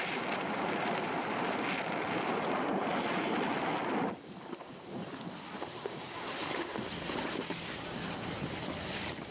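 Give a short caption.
Wind rushing over the microphone of a skier moving downhill, mixed with skis scraping over packed snow.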